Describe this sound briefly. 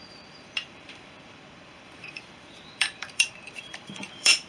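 Steel socket tools and a wrench clinking against a motorcycle's steel drum-brake plate and spindle nut: scattered, irregular metallic clicks and clinks.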